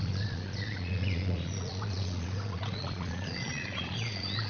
Muehlengrabenpfad, Fritzlar, Deutschland - FritzlarMuehlengraben01
recorded with Sony PCM-D100 with built-in mics
Schwalm-Eder-Kreis, Hessen, Deutschland, 10 May 2020, ~12:00